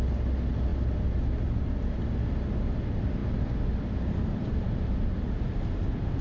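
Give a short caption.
Steady in-cabin driving noise from a Suzuki Hustler cruising on a paved road: a continuous low rumble of tyres and engine.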